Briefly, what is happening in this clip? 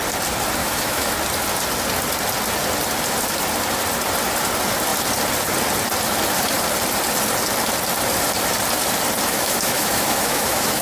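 Steady rain, an even hiss with scattered drop ticks.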